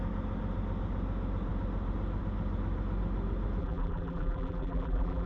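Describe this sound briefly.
Narrow-gauge steam locomotive working its train slowly along the line: a steady, loud, low running noise.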